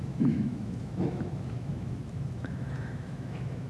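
Steady low rumble and hiss of a large room's background noise, with a few faint, brief rustles and murmurs.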